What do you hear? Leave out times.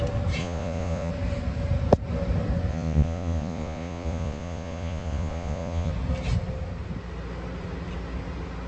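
Scattered clicks, clinks and knocks of hand tools and metal parts as a Jeep Cherokee's front shock absorber is fitted to its mounts, over a steady low hum.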